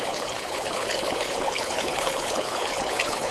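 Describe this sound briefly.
Bath water trickling and bubbling steadily.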